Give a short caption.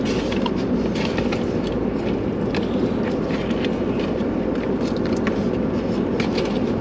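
Paper takeout boxes rustling and plastic forks clicking as food is eaten, many small scattered clicks and crinkles over a steady low hum inside a car.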